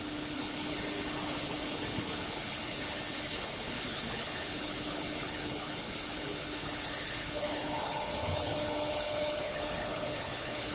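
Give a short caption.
Fiber cement board grooving and slot milling line running.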